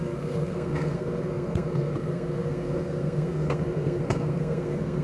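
A steady low mechanical hum with several held tones, with a few faint clicks and one sharper click nearly two seconds in.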